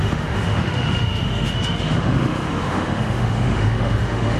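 Street traffic noise with a steady low engine hum from nearby vehicles, plus a thin high tone for about a second and a half near the start.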